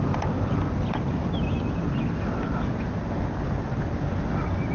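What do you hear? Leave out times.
Outdoor pond-side ambience: a steady low background rumble with faint, scattered bird chirps.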